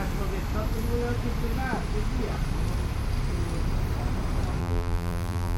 Poznan, Sobieskiego housing estate - paiting a zebra
Two workers painting a zebra crossing with spray paint. one operating the machine the other shaking the cans, separating the empty ones, knocking them on the road. Talking. Hum of the industrial vacuum cleaner coming form the auto cleaner in the background. Sounds of the nearby tram loop.